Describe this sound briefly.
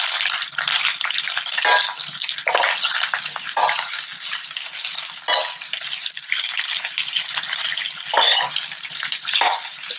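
Metal ladle stirring chicken, peppers and onions in a stainless steel pan, with irregular scrapes and clinks against the pan over a light frying sizzle.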